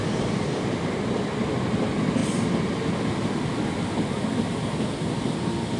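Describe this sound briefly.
Electric multiple unit train running into the station platform.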